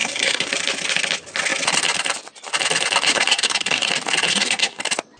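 Rapid back-and-forth scraping of a PVC disc's edge being sanded by hand on sandpaper. There are two runs of quick strokes with a short pause about halfway, and the sanding stops shortly before the end.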